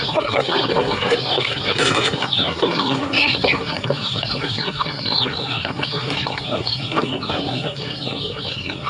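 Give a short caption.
A flock of chickens clucking and calling while feeding, with a steady stream of short high calls throughout.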